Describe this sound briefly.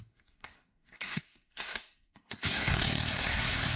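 Small metal clicks and clatter as a conical washer and the primary drive gear nut are fitted by hand onto a Yamaha Banshee crankshaft.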